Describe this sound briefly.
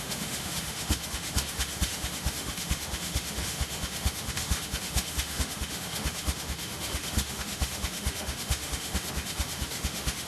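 1911 Rumely OilPull Model B tractor's slow-running two-cylinder kerosene engine, running steadily with even, regular exhaust beats.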